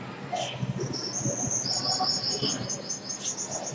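High-pitched chirping trill, a run of short, evenly spaced pulses that starts about a second in and stops shortly before the end. Two brief scratchy hisses come about half a second in and again near the end.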